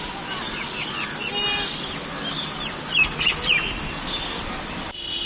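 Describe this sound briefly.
Birds chirping.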